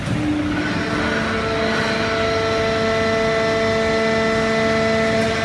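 Fully automatic horizontal hydraulic baler and its feed conveyor running: a steady machine hum with a whine of several steady tones, which sets in and grows a little louder about half a second in.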